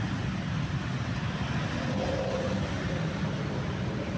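Steady low rumble of cars and road traffic, with no single event standing out.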